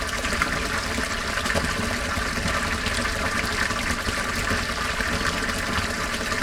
Eschenau, Kerkerbachtal - water flow, former iron ore mine
Seeking shelter from rain, in the remains of an old iron ore mine. The inscription says: "Eisensegen 1937", but in fact mining here and in the whole area started already in the 18th century. Clear water flows out of a tube, some people come here daily to fill their bottles and canisters for drinking water.
(Sony PCM D50, Primo EM272)